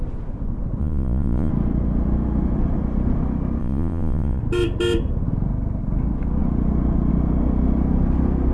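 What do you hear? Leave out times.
Motorcycle on the move: wind rushing over the microphone over a low engine rumble.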